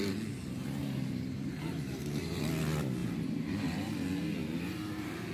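Several motocross bikes' engines running at once on the track, their pitches rising and falling as riders work the throttle.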